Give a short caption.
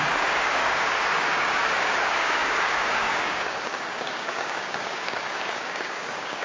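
Audience applauding.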